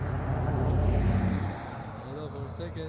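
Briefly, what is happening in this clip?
Pickup truck passing close by.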